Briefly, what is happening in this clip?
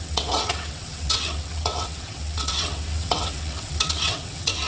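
Raw potato sticks deep-frying in hot oil in a wok.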